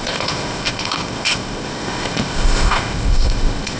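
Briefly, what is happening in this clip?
Steel spanner clicking and clinking on the terminal nuts of a battery isolator switch as the cable eyes are tightened: scattered, irregular sharp metal clicks.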